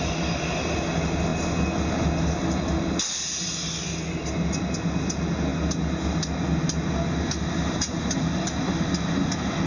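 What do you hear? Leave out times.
Union Pacific EMD SD70M diesel locomotives, with 16-cylinder two-stroke engines, passing close by under power.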